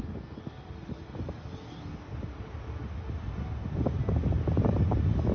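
Wind buffeting the microphone of a camera mounted on an open ride capsule: a low, uneven rush of gusts that grows louder about four seconds in.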